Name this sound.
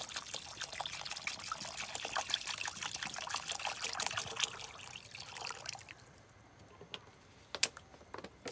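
water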